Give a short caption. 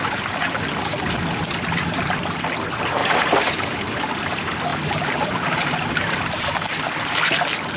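Shallow water trickling steadily out of a concrete culvert over beach pebbles, with a few brief louder noises as a dog noses and paws among the wet stones.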